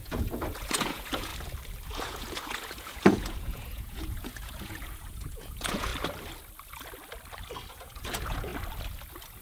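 A hooked blue catfish splashing at the surface beside a small boat as it is pulled in by hand on the line. Water sloshes unevenly, with scattered knocks and one sharp knock about three seconds in.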